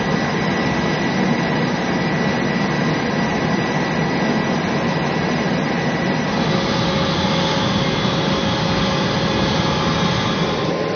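Steady jet-engine noise of aircraft on a carrier flight deck: an even, unbroken rush with a faint steady whine over it.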